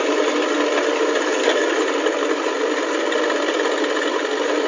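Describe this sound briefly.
Diesel engines of a backhoe loader and a farm tractor running steadily at work, a thin mechanical chatter with no deep rumble.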